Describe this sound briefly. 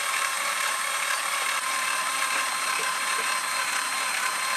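Cordless drill running steadily at low speed, a 3.2 mm cobalt bit boring into a snapped engine head bolt without cutting fluid; a steady motor whine.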